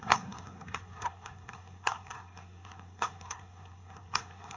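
Plastic megaminx puzzle cube being turned by hand: irregular clicks and clacks of its faces snapping into place, a few per second. The cube is fairly well lubricated, by its owner's account.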